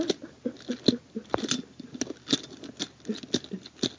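A person's stifled, breathy giggling in short irregular bursts, mixed with small clicks and rattles from a plastic toy engine being handled.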